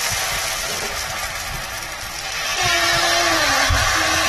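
Rice-flour batter for chilka sizzling on a hot oiled tawa as it is poured and spread, a steady hiss. One soft thump near the end.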